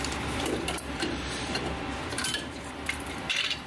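Rear drum brake shoes and their hardware being worked off a Datsun 240Z backing plate: several sharp metal clicks and knocks, over a steady low hum.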